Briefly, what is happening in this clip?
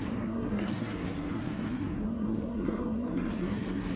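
Yamaha WR250R's single-cylinder four-stroke engine running at a steady cruising speed, over a constant rush of wind and road noise.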